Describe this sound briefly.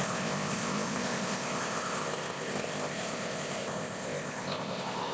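Dynamic CH465 wood chipper running steadily under load, chipping green leafy branches fed into its infeed and blowing the chips out of its discharge chute.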